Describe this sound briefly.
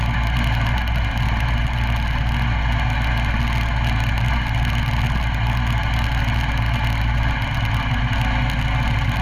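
Coleman CT200U mini bike's 196cc single-cylinder four-stroke engine running steadily and loud.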